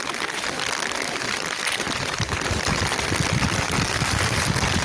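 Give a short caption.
Even hiss of rain and running floodwater over a flooded field.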